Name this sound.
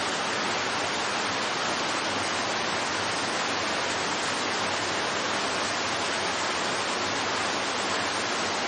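waterfall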